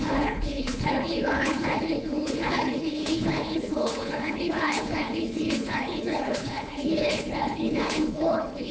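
Sharp rhythmic slaps about twice a second, in time with a rope being skipped, under a group of children's voices chanting and cheering.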